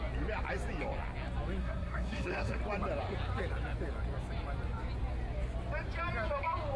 Zhongshan S. Rd., Taipei - Protest
Protest, Roads closed, Sony PCM D50 + Soundman OKM II